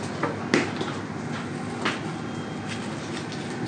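Flower stems and foliage being handled in a glass vase: a few short sharp clicks and rustles, the loudest about three-quarters of a second in, over a steady room hum.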